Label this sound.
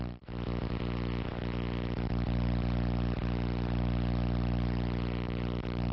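drone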